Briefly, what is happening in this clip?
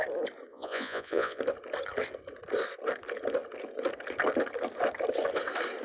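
Close-miked wet chewing of cooked octopus tentacle: a dense stream of small, sticky smacking clicks, broken by a few brief pauses.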